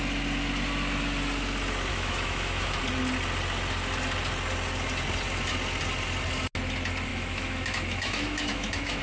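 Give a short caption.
IHI IS-30GX mini excavator's diesel engine running steadily while the machine digs, heard from the operator's seat. A hum from the machine shifts in pitch and comes and goes as the controls are worked.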